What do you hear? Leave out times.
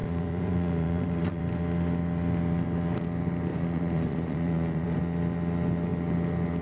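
Vespa PX 125's single-cylinder two-stroke engine running at steady riding revs, heard from on board the scooter.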